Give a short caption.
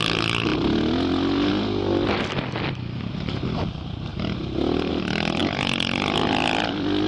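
Dirt bike engine revving up and falling back over and over as it works through the gears on a motocross track, heard from a helmet-mounted camera.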